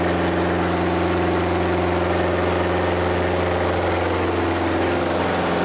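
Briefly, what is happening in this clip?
Piston engine and propeller of a Glasair light aircraft running at high power, heard from inside the cockpit during takeoff and climb-out.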